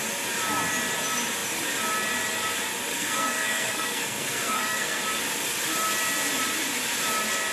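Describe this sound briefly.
CNC milling machine trochoidal-milling high-strength tool steel (1.2083) with an end mill at about 9,550 rpm. A steady loud hiss with high cutting tones that come and go in an even rhythm as the cutter loops in and out of the cut.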